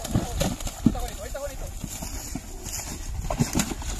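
Horse hooves on wet, muddy ground: a few irregular dull thuds as the horses step through the mud.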